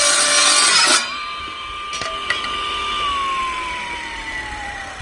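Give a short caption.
Small benchtop table saw cutting a piece of pallet wood.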